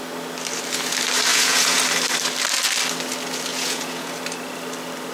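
Bag of brown sugar crinkling as it is handled, in two bouts of rustling, the louder one about two and a half seconds in.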